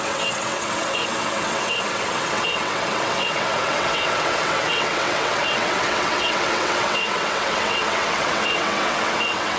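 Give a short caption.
Iseki Japan 4075 rice combine harvester's diesel engine running steadily at close range.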